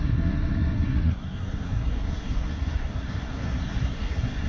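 Onboard sound of a Suzuki Bandit 600 motorcycle under way: wind rushing over the microphone with the engine running underneath. The sound changes abruptly a little under one and a half seconds in, at a cut.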